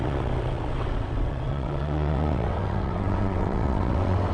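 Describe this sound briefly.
Motorbike engine pulling away.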